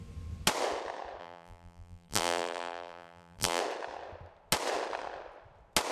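Six gunshots fired one after another, about one every second and a quarter, each crack trailing off in an echo.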